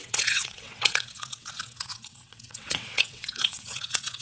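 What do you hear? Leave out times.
Chewing of crispy honey-glazed fried chicken (Kyochon Honey Combo): a dense run of crisp crunches and crackles as the fried coating is bitten and chewed.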